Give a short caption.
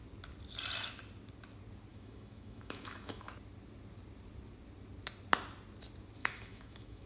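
Hollow plastic toy capsules being pried open, giving sharp plastic clicks now and then, with a few short rustles as glitter and small beads are shaken out of them.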